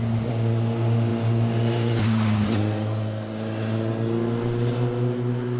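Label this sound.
motorcycle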